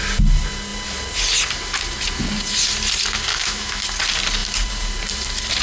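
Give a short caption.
Pages of a Bible being leafed through at a wooden lectern.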